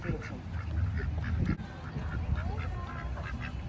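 Domestic ducks calling with short, repeated quacks, several a second, over a low rumble.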